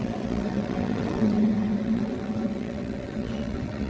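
A locomotive hauling a freight train of open wagons passes on the adjacent track with a steady low drone that swells about one and a half seconds in.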